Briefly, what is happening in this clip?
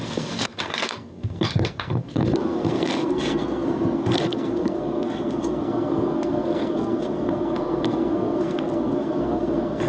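Hands handling frozen shrimp in a glass bowl of water, with knocks and clinks.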